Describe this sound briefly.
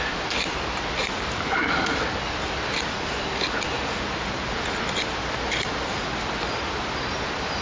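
Swiss Army pocket knife whittling a wooden stick: faint, irregular sharp clicks of the blade biting into the wood.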